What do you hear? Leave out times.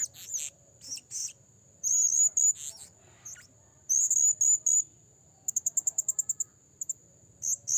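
Male blue-crowned hanging parrot (serindit) calling continually.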